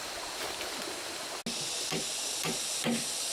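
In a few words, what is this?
hammering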